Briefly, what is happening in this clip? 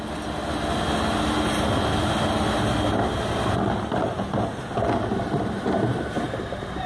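FAUN Rotopress garbage truck at work: the engine and the continuously rotating drum give a steady hum, broken by repeated clatter and clanks as the bin lifter raises recycling bins and tips them into the drum. People's voices are heard over it.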